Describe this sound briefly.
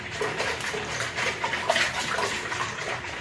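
Pudding mix being stirred in a large plastic mixing bowl: a continuous run of irregular sloshing and scraping strokes as the utensil works through the liquid.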